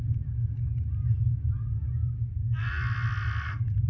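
Steady low rumble of wind and ride motion on a thrill ride's onboard camera microphone, with a rider's raspy scream lasting about a second near the end.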